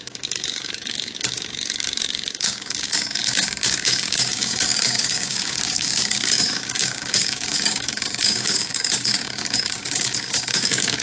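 Two Beyblade Burst tops, Astral Spriggan on a metal driver and Savior Valkyrie, whirring as they spin in a plastic stadium. From about two and a half seconds in there are many sharp irregular clicks as they strike each other. The sound cuts off suddenly near the end.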